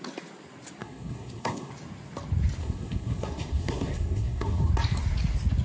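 Tennis ball being struck by rackets and bouncing on a hardcourt during a rally: a series of sharp pops a second or more apart, the loudest two about three seconds apart, over a low rumble that builds in the middle.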